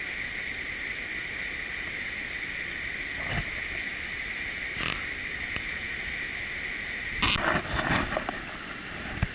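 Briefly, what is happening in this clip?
Steady rushing of a shallow mountain stream.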